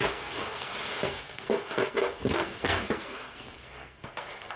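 Bubble wrap and plastic packaging rustling and crinkling as a wrapped battery is pulled out of a cardboard box, a quick run of sharp crackles over the first three seconds, then quieter handling.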